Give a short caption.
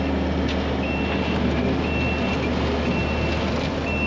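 Kubota SVL65-2 compact track loader's diesel engine running steadily as it works the gravel.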